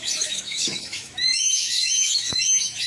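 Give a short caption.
A flock of caged Fischer's lovebirds chattering: a dense, continuous mass of shrill, high chirps and squeaks, broken now and then by short runs of quick repeated notes.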